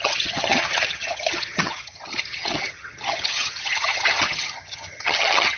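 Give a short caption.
Water and wet mud splashing and sloshing in irregular bursts as a hoe and hands scoop mud in a flooded irrigation channel. The mud is being heaped into an earthen bund to shut off a wheat plot that has filled with water.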